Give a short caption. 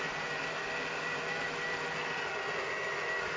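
Two electric mixer grinders with stainless steel jars blending milk and chocolate into a milkshake.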